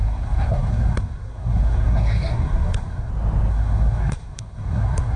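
A volleyball being struck back and forth in a rally on a sand court: about six sharp smacks, spaced a second or so apart, over a steady low rumble. A faint shout comes in the middle.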